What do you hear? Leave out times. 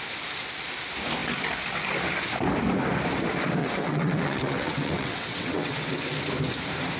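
Steady rain falling during a thunderstorm.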